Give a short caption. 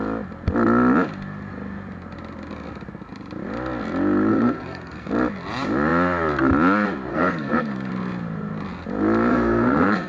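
Dirt bike engine being ridden hard, revving up and dropping back again and again.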